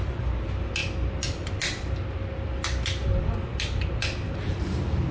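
A series of about seven sharp, irregular clicks and taps in the space of three seconds, over a faint steady room hum.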